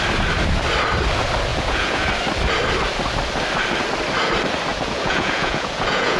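A runner's footsteps on pavement at a steady race pace, with a regular beat about once a second, over low wind rumble on the action camera's microphone.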